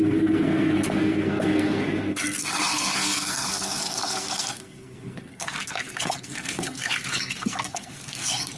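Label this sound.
water pouring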